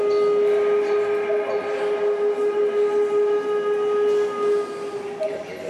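A folk wind instrument played solo, holding one long steady note for about five seconds before moving on to other notes near the end.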